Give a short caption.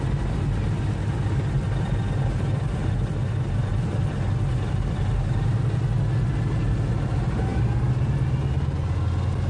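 Ford Tri-Motor's radial engines running, heard from inside the cabin while the plane rolls along the ground.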